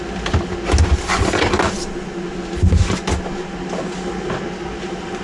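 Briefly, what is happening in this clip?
Packaging being handled.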